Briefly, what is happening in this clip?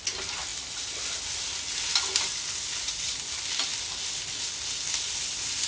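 Food sizzling in a frying pan as it is stirred.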